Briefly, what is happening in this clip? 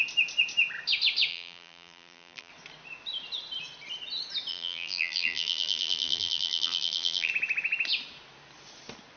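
Wild songbirds singing in woodland: several short phrases of fast repeated notes.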